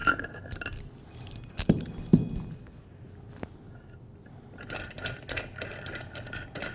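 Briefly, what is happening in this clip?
Metal cover nuts being spun off the studs of a Cla-Val Hytrol main valve's cover by hand, with light metallic rattling and clinking.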